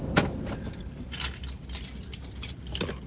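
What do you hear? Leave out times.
A bunch of keys jingling in a few short rattles, over a faint low rumble.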